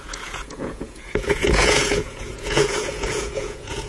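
Underwater crackling and rustling, with a sharp click about one and a half seconds in and two brief hissing swells after it.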